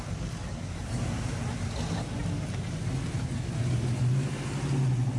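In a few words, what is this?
car engine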